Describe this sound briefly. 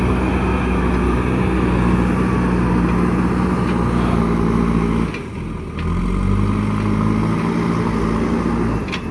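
JCB 3DX backhoe loader's diesel engine working under load, held at high revs for long stretches.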